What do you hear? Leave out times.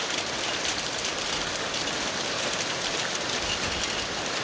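Hail falling.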